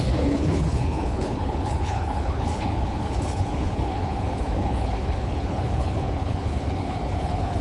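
SMRT C151A metro train running, heard from inside the passenger car: a steady low rumble with one steady whine held through it.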